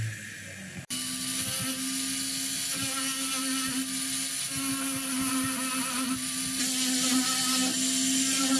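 Jeweller's rotary handpiece motor winding down with falling pitch, then, after a short gap, starting again abruptly about half a second in and running steadily at high speed while an abrasive sanding band and rubber wheel grind and smooth the surface of a silver ring.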